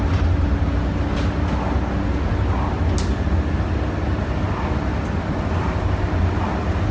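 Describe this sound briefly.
Cabin noise inside a moving bus: a steady low rumble of engine and road.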